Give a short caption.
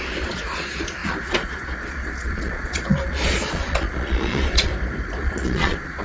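Eating by hand: fingers mixing rice on metal plates, chewing and lip smacks, heard as a scatter of small clicks and wet smacks over a faint low hum.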